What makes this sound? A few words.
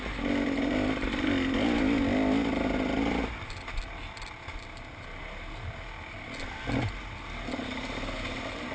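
motorcycle engine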